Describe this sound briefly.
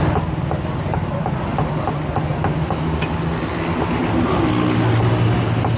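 A steel cleaver chopping fried sun-dried beef on a thick wooden chopping block.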